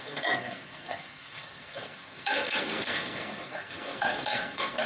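Steel spanner clinking and scraping on the nuts of a stone flour mill's adjustment bolts as they are tightened: a single clink shortly after the start, a cluster of clinks about halfway through, and a quicker run of clinks near the end.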